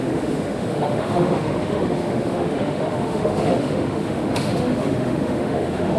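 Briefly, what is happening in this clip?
Steady crowd chatter in a large arena, with a few sharp smacks standing out.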